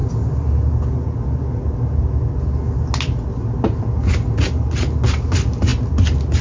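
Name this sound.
canvas tapping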